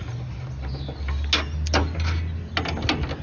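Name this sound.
impact driver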